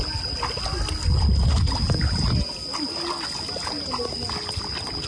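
Open-air paddy-field ambience: a steady high-pitched insect drone with faint distant voices and light trickling of water. A low rumble of wind on the microphone swells for about a second and a half near the middle and is the loudest sound.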